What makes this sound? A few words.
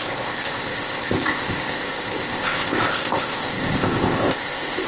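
room ambience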